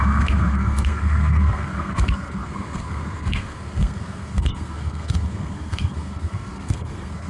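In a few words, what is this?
clicks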